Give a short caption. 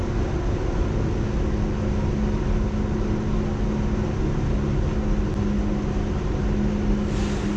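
R62A subway train running, heard from inside the car: a steady rumble of wheels on rail with a constant low hum.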